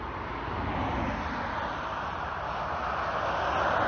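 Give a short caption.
Turboprop engines of an ATR twin-turboprop airliner running as it taxis past, a steady propeller-and-engine drone over a low rumble.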